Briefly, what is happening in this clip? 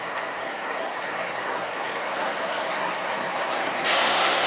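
Two diesel-electric freight locomotives, CP 9611 and CEFX 1051, pass close by at slow speed, their engines and wheels running steadily and growing louder.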